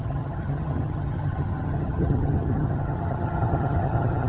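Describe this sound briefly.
WDG-4 (EMD GT46MAC) diesel-electric locomotive's two-stroke diesel engine running under load as it approaches hauling a freight train.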